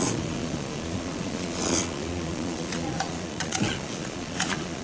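Noodles slurped up through the lips at the start and again about two seconds in, followed by light clicks of wooden chopsticks against the steel tray while picking up more noodles. A wall fan hums steadily underneath.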